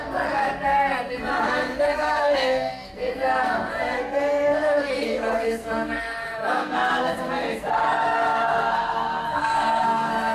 Pashupatinath, Kathmandu, Népal - Chant de femmes